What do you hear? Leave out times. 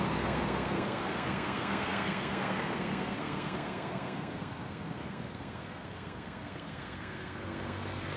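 Outdoor ambience in two parts. First a quiet, even background with a steady high thin tone and a single click.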